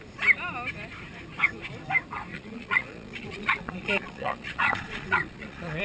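A dog barking and yipping repeatedly, short sharp high yelps about every half second, some with a wavering, whining pitch.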